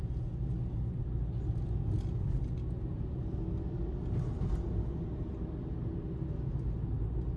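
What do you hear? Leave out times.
A car driving through city streets.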